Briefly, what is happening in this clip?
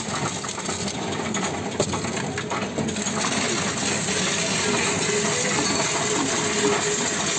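Coinstar coin-counting machine taking in a large pour of copper 1-, 2- and 5-cent euro coins: a dense, continuous jangle of coins clattering in the tray and running through the counter.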